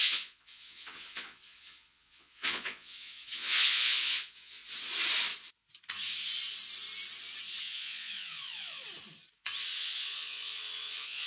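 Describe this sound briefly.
Several loud rubbing strokes on wood.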